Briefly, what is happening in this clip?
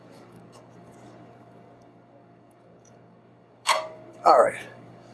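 Metal kitchen tongs clinking against pans and a plate.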